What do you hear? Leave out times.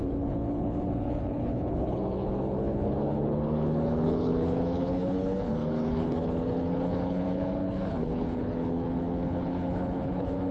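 Aprilia sport motorcycle engine heard onboard at track speed.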